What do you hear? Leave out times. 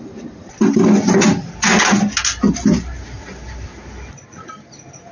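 Hollow concrete blocks knocking and scraping as they are set into a metal wheelbarrow and onto one another. A few single knocks come first.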